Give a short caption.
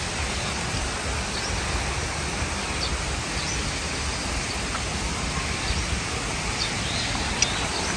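Forest ambience.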